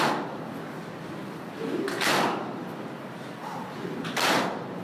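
A crowd of mourners beating their chests in unison in Bushehri-style matam: three loud, echoing slaps, one about every two seconds.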